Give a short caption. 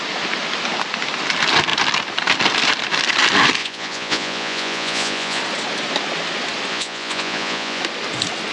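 Steady rain.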